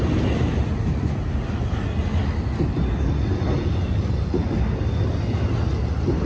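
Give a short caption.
BNSF intermodal freight cars rolling past on a curve: a steady heavy rumble of steel wheels on rail with light clatter.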